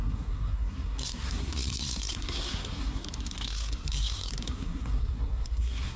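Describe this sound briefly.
Ultralight baitcasting reel being cranked to retrieve the lure: its gears whir in spells, with several short bursts of rapid ratchety clicking. Steady low wind rumble sits on the microphone.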